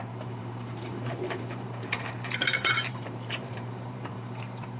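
Chopsticks tapping and clinking against ceramic bowls as food is picked up: scattered light taps, a quick run of clinks with one sharp clink a little before halfway, over a steady low hum.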